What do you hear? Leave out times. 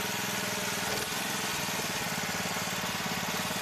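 An engine idling steadily with an even, fast chugging pulse.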